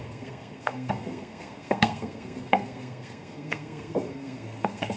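Wooden rolling pin rolling out dough on a round wooden board: a faint rolling rumble with light, irregular wooden knocks as the pin meets the board.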